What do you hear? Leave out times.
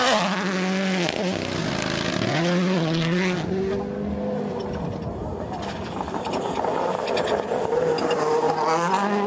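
Rally cars' turbocharged four-cylinder engines at full throttle on gravel, the pitch climbing and dropping again and again through gear changes and lifts as the cars pass.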